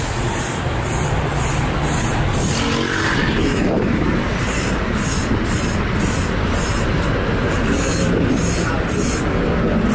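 Steady road traffic noise from cars and jeepneys on the street below, with one louder vehicle passing about three to four seconds in.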